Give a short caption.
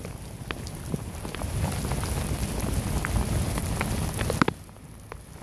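Heavy flash-flood downpour on paved streets: a steady hiss of rain with many sharp close drop taps.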